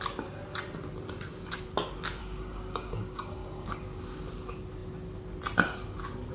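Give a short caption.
Close-up eating sounds: biting into and chewing dry-fried adobo mutton, with irregular sharp mouth clicks and smacks.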